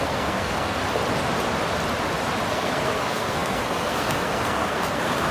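A river flowing steadily over a rocky riffle: an even, unbroken rush of water.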